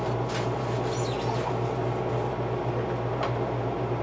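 Steady indoor background hum and hiss, with a few light clicks and a brief high squeak about a second in.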